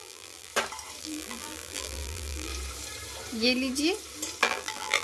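A metal spoon scraping and clinking inside a pressure cooker as sautéed vegetables are scooped out onto a steel plate. There are a few sharp clinks and two squeaky scrapes, over a faint sizzle from the hot pan.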